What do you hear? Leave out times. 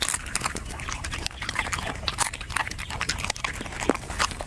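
A dog chewing and crunching a fish close to the microphone.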